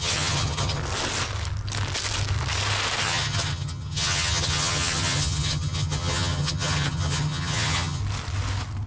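Thin plastic bag rustling and crinkling in repeated bursts as hands shift small hard cubes inside it, with a few sharp ticks, over a steady low hum.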